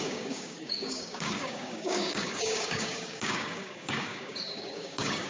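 Basketball bouncing on a hardwood gym floor: about eight sharp thuds at uneven intervals, each echoing in the large hall.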